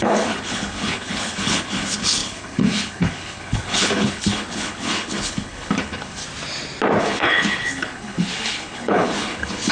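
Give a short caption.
Wooden rolling pin rolling out samosa dough on a floured tabletop, a soft rubbing sound broken by several sharp knocks.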